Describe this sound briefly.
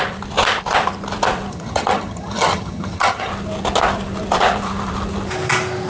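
A plastic knife slicing a block of palm sugar on a plastic cutting board.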